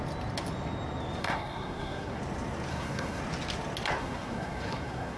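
Two sharp clicks, about two and a half seconds apart, the second louder, over a steady low background hiss as a wooden coil-winding jig and cordless drill are handled.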